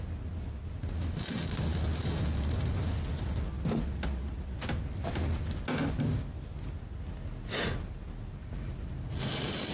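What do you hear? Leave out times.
Soldering flux sizzling and crackling under a hot soldering iron as solder wire is melted onto the piece. A few scattered light ticks come first.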